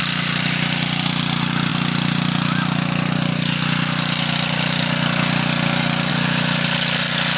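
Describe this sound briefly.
Honda mini tiller's small four-stroke petrol engine running steadily under load while its rotating tines churn through the soil.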